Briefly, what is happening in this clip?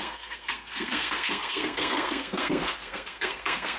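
A boxer and a pit bull puppy play-fighting, with dog vocal noises and claws scrabbling on a hardwood floor in irregular bursts.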